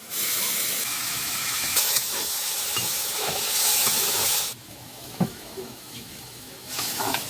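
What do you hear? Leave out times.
Small fish frying in hot oil in an iron wok, sizzling, with a spatula stirring them.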